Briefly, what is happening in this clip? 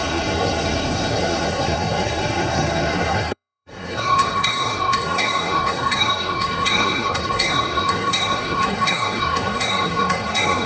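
EMD DDM45 diesel-electric locomotive with a 20-cylinder 645 diesel engine, running close by with a steady, loud engine drone.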